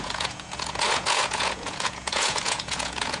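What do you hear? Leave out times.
Plastic layers of a V-Cube 7 (7x7x7 puzzle cube) being turned by hand: quick runs of clicking and clacking as the slices snap round, with quieter spells between the runs.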